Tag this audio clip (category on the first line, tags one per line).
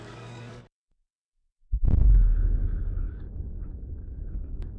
Sound effects > Other mechanisms, engines, machines
explosion
nuke
weapon
space-cannon
shockwave
mass-destruction
orbital-strike